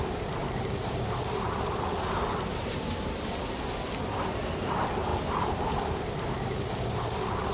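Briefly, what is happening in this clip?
Autumn leaves rustling: a steady, even hiss with scattered small ticks.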